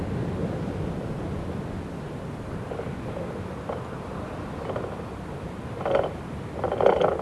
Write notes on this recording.
Waves at "île Percée", Zoom H6